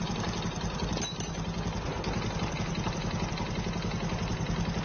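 Honda Supra X single-cylinder four-stroke engine idling with a repeated tak-tak-tak knock, with a brief louder clatter about one and a half seconds in. The knock comes from a worn, barrel-shaped cylinder bore that leaves too much clearance for the piston, a deceptive noise easily mistaken for steering, clutch-housing or clutch-lining noise.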